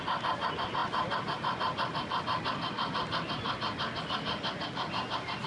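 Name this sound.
model locomotive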